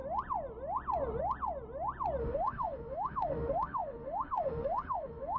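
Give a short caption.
Ambulance siren sounding from the vehicle's own roof, heard from inside the cab.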